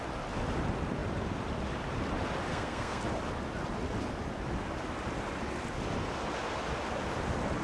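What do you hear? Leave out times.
Choppy inlet water rushing and splashing against a boat's hull and wake, with wind buffeting the microphone.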